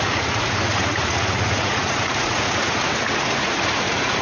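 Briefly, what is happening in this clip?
Heavy rain pouring steadily on trees, plants and a yard: an even hiss with scattered small drop ticks.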